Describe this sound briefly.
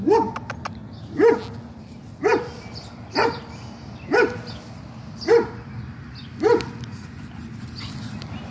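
A dog barking.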